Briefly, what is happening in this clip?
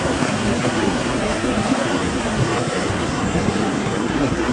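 A river in flood, muddy water rushing and churning white as it pours out through a stone bridge arch: a steady, unbroken rush of turbulent water.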